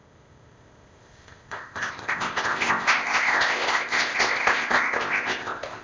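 Small audience applauding, beginning about two seconds in after a brief quiet and dying away near the end.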